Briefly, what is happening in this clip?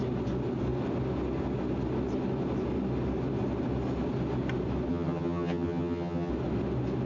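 Steady cabin drone of a DHC-8 Q400's Pratt & Whitney PW150A turboprops and propellers running at an even, low setting, heard from inside the cabin, a deep hum with several steady low tones and no change in power.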